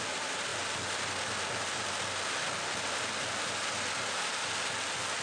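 Long strings of firecrackers going off together in a dense, unbroken crackle, loud and steady throughout.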